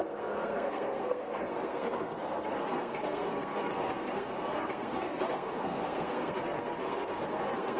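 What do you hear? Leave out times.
Saikyō Line commuter electric train running at speed, heard from inside the car: a steady rumble of wheels on rail with a few sharp clicks.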